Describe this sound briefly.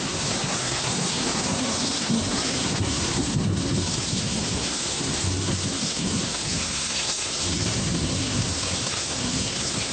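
Heavy rain pouring down in a steady hiss.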